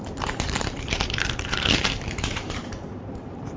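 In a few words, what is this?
bottle seal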